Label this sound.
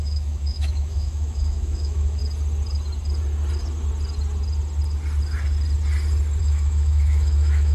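insect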